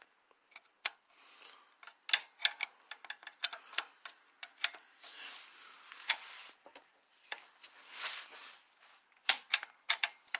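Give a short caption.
Sharp metal-on-metal clanks from a long pry bar knocked against the inner CV joint housing to drive the axle out of the transmission.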